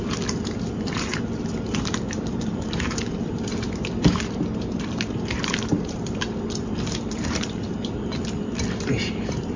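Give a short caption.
Hands kneading and squishing mashed potato with spices in a bowl: soft, irregular wet squelches and clicks over a steady low hum.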